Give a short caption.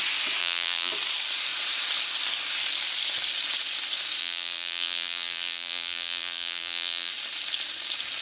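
Breaded fish fillets sizzling in hot oil in a nonstick frying pan, a steady crackling hiss.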